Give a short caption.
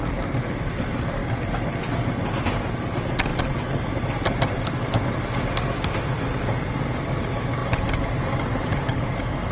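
HO scale model train carrying the camera, rolling along the layout's track.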